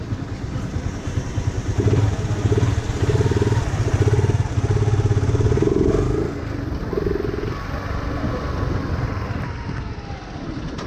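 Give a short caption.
Yamaha R15 V2's 150 cc single-cylinder engine through a loud modified exhaust, heard from the rider's seat at low riding speed. It rises and falls with the throttle.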